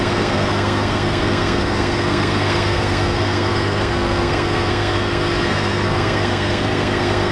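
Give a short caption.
Engine of a motor tricycle, a motorcycle with a sidecar, running steadily while under way. It makes a constant low drone with road noise.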